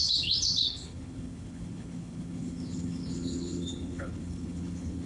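A bird sings a quick string of high chirps, about six notes in a second and a half, then gives a few fainter chirps a couple of seconds later.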